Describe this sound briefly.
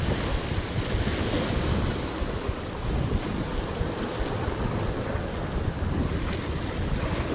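Sea swell breaking and washing over rocks, with wind buffeting the microphone.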